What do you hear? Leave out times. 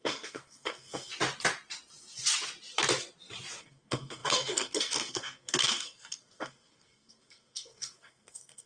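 Intermittent rustling, crinkling and knocks of trading-card packaging being handled and opened, in scattered bursts with short pauses between them.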